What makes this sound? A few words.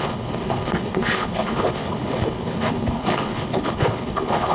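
clicks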